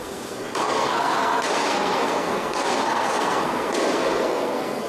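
Tennis balls being struck by rackets in a rally, with several sharp hits about a second apart.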